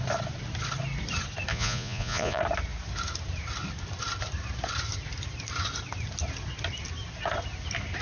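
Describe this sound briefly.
Chickens clucking.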